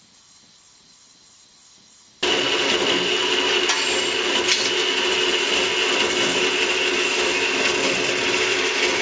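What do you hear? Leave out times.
A handheld gas torch hissing steadily as its flame heats a knife blade's tang.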